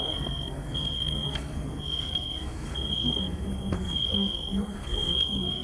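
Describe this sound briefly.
Crickets chirping.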